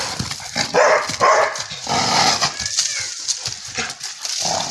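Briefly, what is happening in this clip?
Small dog barking at a horse, in quick runs of two or three barks with short pauses between runs.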